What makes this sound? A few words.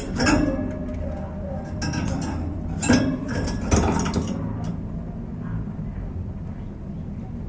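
budgerigar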